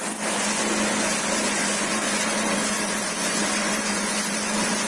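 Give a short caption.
A John Deere 5075 tractor's three-cylinder diesel runs steadily under load, driving a Happy Seeder whose spinning rotor chops rice straw and sows into the stubble.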